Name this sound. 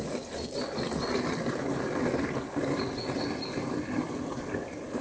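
pouring water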